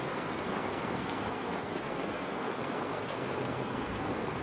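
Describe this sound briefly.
Heavy rain pouring steadily onto a flooded street, with cars and a bus driving through the deep standing water and sending up splashes.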